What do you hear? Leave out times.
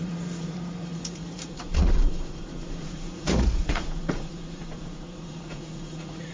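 A freezer's compressor runs with a steady low hum, drawing power from a portable power station's inverter.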